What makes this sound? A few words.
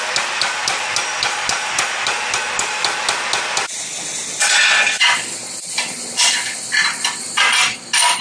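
metalworking tools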